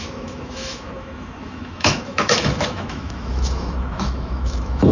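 Wire cutters snipping through a wire-mesh grilling basket: sharp metallic clicks, a few about two seconds in and three louder ones about five seconds in.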